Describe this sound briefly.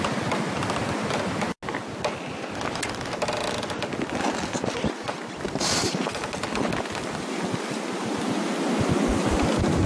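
Dense crackling of frost and ice, many small sharp clicks over a steady wind-like hiss.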